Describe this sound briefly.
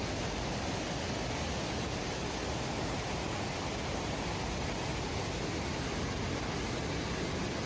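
Stream rapids and a waterfall: a steady, full rush of white water pouring over rocks.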